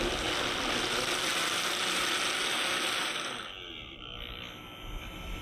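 Vitamix blender running at high speed, churning frozen pineapple, avocado and cucumber. About three and a half seconds in it is switched down and the motor's noise drops away.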